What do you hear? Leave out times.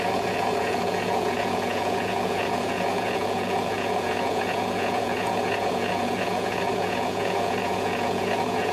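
Heidolph 2020 overhead laboratory stirrer running steadily, its motor and gearbox making a constant whir over a low hum as it turns a six-hole paddle stirrer in water.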